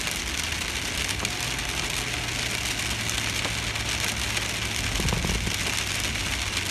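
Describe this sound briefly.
Rain falling steadily on a car's roof and windshield, heard from inside the moving car over a low hum of engine and tyres on the wet road. A few dull knocks stand out.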